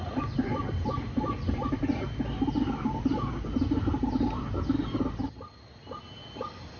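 Repeated, rhythmic clucking bird calls of rice-field birds, busy at first and then, about five and a half seconds in, quieter and thinning to a series of short notes about two or three a second.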